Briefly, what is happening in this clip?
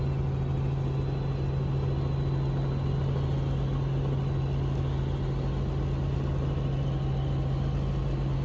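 Helicopter in steady cruise flight heard from inside the cabin: a loud, even drone of rotor and turbine with a strong low hum and a faint high whine.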